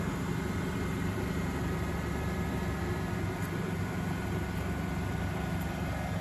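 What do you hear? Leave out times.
1993 Ford Bronco Eddie Bauer engine idling steadily, heard close up over the open engine bay while it warms up after a cold start.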